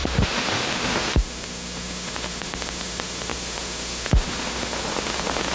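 Surface noise of an old film soundtrack over blank leader: steady hiss with scattered clicks and crackles, two louder pops about a second and a half and four seconds in, and a low steady hum that comes in about a second in.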